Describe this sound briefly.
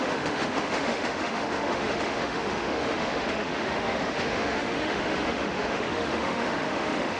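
Cars of a mixed freight train (boxcars, covered hoppers and gondolas) rolling past: a steady, loud noise of steel wheels running on the rails.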